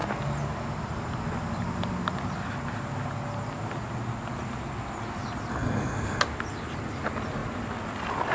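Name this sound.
outdoor ambience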